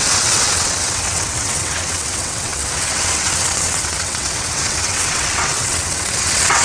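Two thin 80/20 ground beef patties sizzling steadily on a hot Blackstone steel griddle, just put on, while the edge of a steel spatula scores their tops, with a short tap near the end.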